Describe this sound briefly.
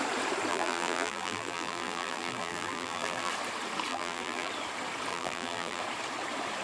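Shallow stream running over rocks, a steady rushing of water, with a few brief splashes as stones are moved in the water.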